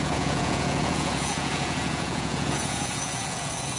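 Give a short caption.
Home-built bandsaw mill running steadily as its blade saws lengthwise through a short teak log, the hiss of the cut swelling and dropping as the log is pushed through.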